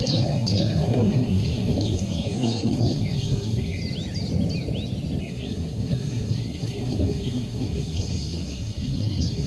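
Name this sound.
birds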